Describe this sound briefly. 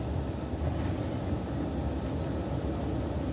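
Steady low rumble inside the cabin of a 2014 New Flyer XDE60 diesel-electric hybrid articulated bus: drivetrain and road noise of the bus running, with one brief click just as it begins.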